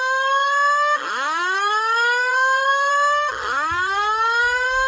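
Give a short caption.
Fire alarm speakers sounding evacuation tones. First comes the temporal-three pattern: three groups of three short, steady, mid-pitched beeps.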